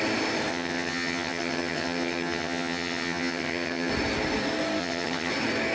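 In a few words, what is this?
vacuum cleaner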